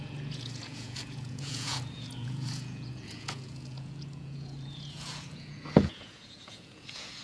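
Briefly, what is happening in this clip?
Hands mixing flour and water into dough in a metal bowl, with water poured from a glass jug, over a steady low hum.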